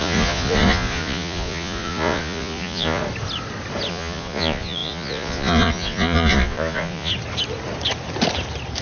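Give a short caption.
A horse close by.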